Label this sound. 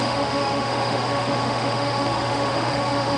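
lathe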